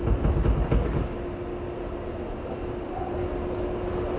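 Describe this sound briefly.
R188 subway train standing at the platform with its doors open, its onboard equipment humming steadily, with a thin tone that slowly rises in pitch.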